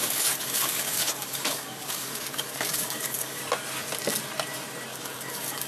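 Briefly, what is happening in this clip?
Kitchen handling sounds while rolling maki: light clicks and taps from a bamboo sushi rolling mat being set down, brief rustling as a nori sheet is laid on it, and soft taps of a plastic rice paddle.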